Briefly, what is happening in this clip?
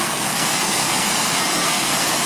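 Steady rushing roar of tidal rapids and their standing wave running hard during a very large tidal exchange.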